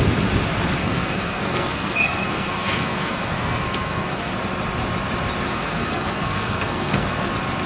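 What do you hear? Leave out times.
Ohmi Railway 220-series electric railcar shunting slowly with hopper wagons: a steady whine from the railcar over a low rumble that swells and fades.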